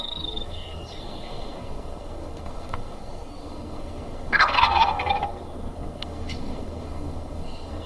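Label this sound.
turkey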